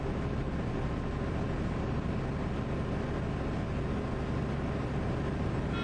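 Steady engine drone and road noise inside a truck's cab while driving on a highway, with a short high beep near the end.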